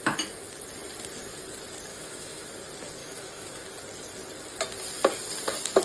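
Finely chopped cabbage sizzling steadily in hot oil in a stainless steel pan. About four and a half seconds in, a spatula starts stirring it, knocking and scraping against the pan in quick clicks.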